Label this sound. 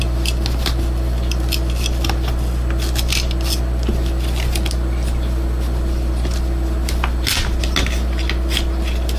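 DVD drive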